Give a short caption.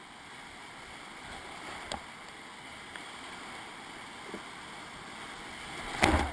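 Whitewater rapids of a mountain river heard from a kayak running them: a steady rush of churning water, broken by a few sharp splashes and knocks of paddle strokes and waves hitting the boat.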